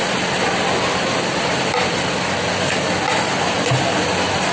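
Metal spoon and fork clinking and scraping against a plate while eating: about five light, sharp clicks over a steady low hiss.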